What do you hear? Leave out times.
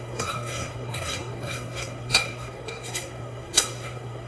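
Cooking utensil clinking and scraping against a glass bowl and a metal pan while sautéed vegetables are moved into the bowl: a run of light clinks.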